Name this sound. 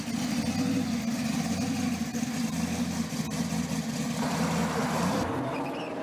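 car engine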